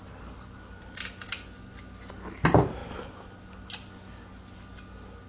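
Small plastic clicks and taps as a garage-door wall keypad's plastic housing is handled and fitted together, with one louder dull thump just before two and a half seconds in.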